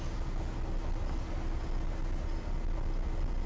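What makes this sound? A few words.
room noise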